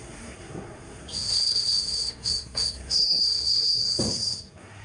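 A person whistling a high, steady note, held about a second, then two short chirps and a longer held note of about a second and a half.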